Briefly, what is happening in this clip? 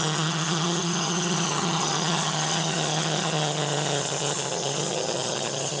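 Turbocharged International Harvester hot farm pulling tractor's diesel engine at full throttle under the load of the sled. A loud, steady engine note.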